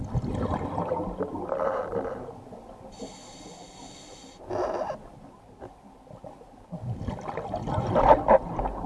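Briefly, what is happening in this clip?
Scuba diver breathing through a regulator underwater.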